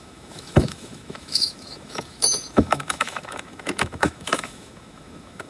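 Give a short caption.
A long fishing tackle box being shut and packed up: its lids knock closed, with scattered clicks and clinks from hinges, latches and gear inside and a few brief metallic rings.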